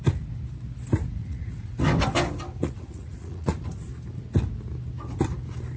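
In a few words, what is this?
clicks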